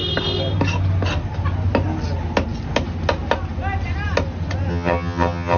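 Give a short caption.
Heavy fish-cutting knife striking a wooden chopping block as climbing perch are scaled and cut.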